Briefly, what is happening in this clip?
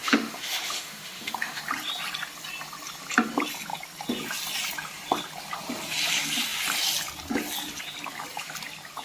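Wooden spatula stirring chicken rendang in a coated cooking pot: irregular knocks and scrapes against the pot, with the thick sauce sloshing and sizzling in between.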